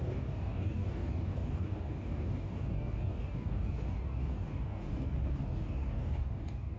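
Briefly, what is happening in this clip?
Steady low droning hum of aircraft and airport gate machinery.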